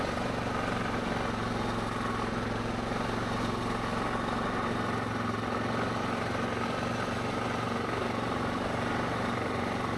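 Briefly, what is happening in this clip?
ATV engine running steadily at cruising speed: a constant drone whose pitch and level hold even throughout.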